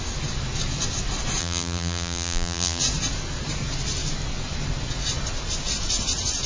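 Charcoal scratching on paper in short, quick strokes that come in clusters, thickest near the end.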